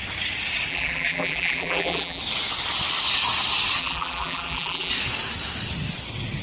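Wet outdoor noise: a steady low rumble of wind on the microphone, with a hiss that swells about two and a half seconds in and slowly fades.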